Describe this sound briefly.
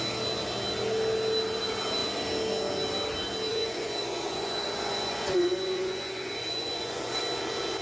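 Dirt Devil Dynamite upright vacuum cleaner running steadily on carpet, its motor whine wavering slightly in pitch as it is pushed back and forth.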